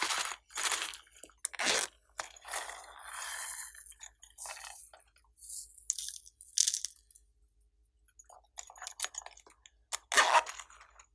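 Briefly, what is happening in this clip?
Hands handling silicone toys and a handful of plastic sequins over a tray of slime: a scattered series of short crunching and rustling sounds.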